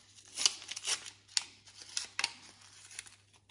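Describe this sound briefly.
Coffee capsules clattering in a glass jar as a hand rummages through them.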